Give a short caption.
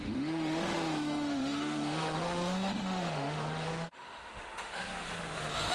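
Rally cars taken one after another through a hairpin, engines revving up and dropping back through gear changes.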